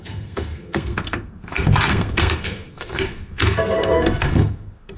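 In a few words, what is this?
gearbox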